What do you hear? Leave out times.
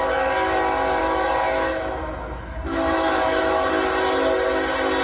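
CSX freight locomotive sounding its multi-chime air horn as a chord of several tones in a series of long and short blasts, the grade-crossing signal, growing louder as the train approaches. Under the horn.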